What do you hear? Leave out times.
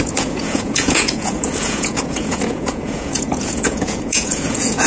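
A metal fork clinking and scraping against a ceramic noodle bowl in scattered bursts, with soft eating noises between and quiet stretches.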